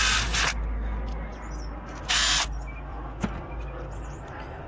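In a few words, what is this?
power drill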